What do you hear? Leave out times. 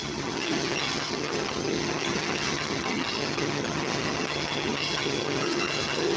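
Close-up freight train cars, mostly covered hoppers, rolling steadily past at about 29 mph. Their steel wheels rumble on the rail with a continual irregular clicking and clatter as the wheels cross rail joints and the cars rattle.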